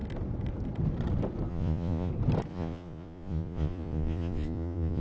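Car cabin noise while driving over a rough, wet, broken road: a steady low rumble from the tyres and suspension with frequent knocks and rattles from the body.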